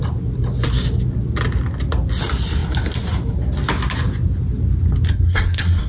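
Pages of a softcover picture book being turned and handled: scattered paper rustles and soft clicks over a low steady hum.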